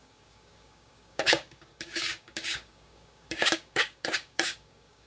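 A spoon scraping thick, creamy chicken pot pie filling around a mixing bowl: a run of about eight short scrapes starting about a second in, each stroke separate.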